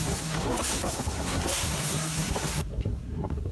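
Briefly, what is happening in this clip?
Motorboat running at high speed over choppy water: a steady engine drone under heavy wind buffeting on the microphone.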